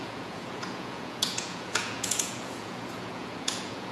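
A small ratchet wrench clicking as oil pan bolts are tightened in sequence: a few sharp, separate clicks, with a quick run of clicks a little after two seconds in.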